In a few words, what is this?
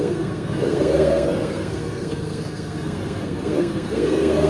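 truck engine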